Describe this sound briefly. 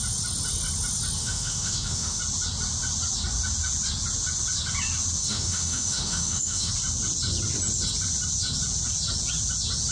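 Steady outdoor chorus of crickets and other insects, a high continuous trilling, with scattered short bird chirps and a low background rumble.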